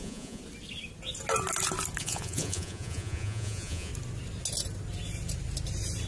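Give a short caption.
Metal spatula scraping and clinking against a steel wok and bowl as chicken curry is scooped out.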